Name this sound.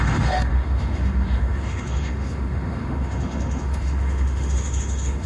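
bird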